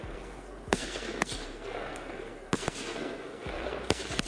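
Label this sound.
fireworks battery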